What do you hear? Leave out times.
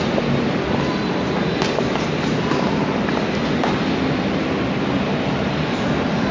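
Steady room tone of a large hall: an even hiss of ventilation, with a few faint taps scattered through it.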